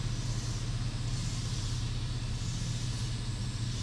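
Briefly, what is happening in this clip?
Steady low rumble and hiss of a car driving along a road, engine and tyre noise heard from inside the cabin.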